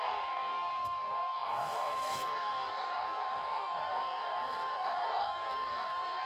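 First Alert weather radio sounding the 1050 Hz warning alarm tone over radio static: one steady high tone that cuts off near the end, signalling a severe thunderstorm warning. A brief rustle about two seconds in.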